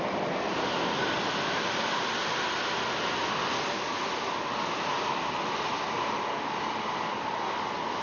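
MTR K-Train electric multiple unit running at speed, heard from inside the carriage: a steady rush of wheel and rail noise, with a faint steady tone running through it.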